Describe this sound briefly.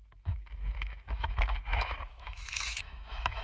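Wet grass and weeds brushing and scraping against a frog gig pole and the camera as they are pushed through pond-edge vegetation, with low handling rumble on the microphone.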